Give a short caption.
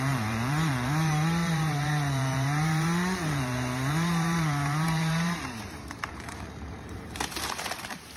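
Two-stroke chainsaw cutting through the trunk of a pine, its engine speed rising and falling as it bites.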